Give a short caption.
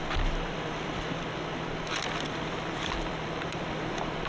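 Cordless drill and small parts being set down and packed into a plastic bucket.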